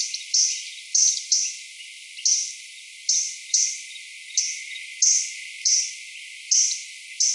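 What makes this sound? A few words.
warbler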